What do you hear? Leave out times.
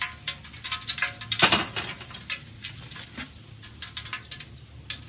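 Hot oil in a large wok deep-frying coated pieces.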